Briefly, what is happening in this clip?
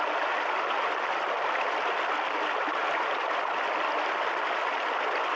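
Shallow rocky stream running over a small cascade between stones and logs: a steady, even rush of water.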